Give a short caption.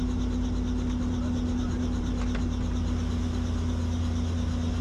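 Helicopter engine and rotor running steadily: a constant low drone with a steady hum over it.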